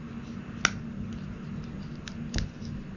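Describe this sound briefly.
Handling clicks from a fitness band's rubber strap and plastic tracker pod as they are worked apart by hand.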